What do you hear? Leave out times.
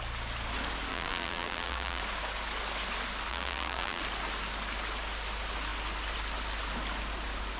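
Floodwater of a swollen river rushing steadily, a dense even hiss.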